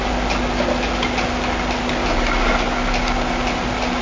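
Young fancy mice scampering over wood shavings and a plastic tub: light, irregular clicks and scratches of their small claws, over a steady low hum.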